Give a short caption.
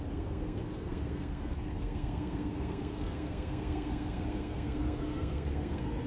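Steady low rumble of distant engine noise, with a droning tone and slow rising and falling glides.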